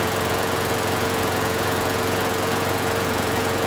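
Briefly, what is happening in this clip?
Craftsman 6.75 walk-behind lawn mower's small single-cylinder engine pull-started.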